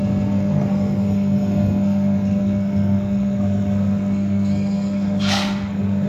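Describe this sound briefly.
Steady machinery hum with a strong low tone and a fainter higher tone, from electric-motor driven equipment running.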